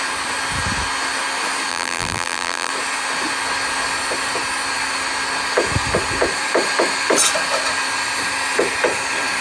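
Heat gun blowing steadily, with a putty knife scraping and clicking against the thin aluminium wing panel as softened panel bonding is pried loose. There is a quick run of sharp clicks about five and a half seconds in and two more near the end.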